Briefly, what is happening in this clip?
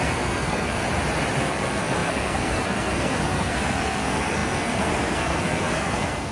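Masutobi Falls on the Katashina River: a steady rush of abundant whitewater pouring over and churning between rock ledges.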